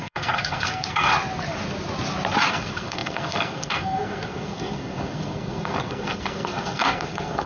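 Hands tying a bundle of bottle gourd leaves with thread on a steel plate: leaves crinkling, with light irregular clicks and clinks and a few sharper knocks, the strongest about a second in, at two and a half seconds and near the end.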